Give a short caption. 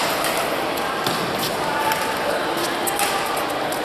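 Badminton rackets striking a shuttlecock in a doubles rally.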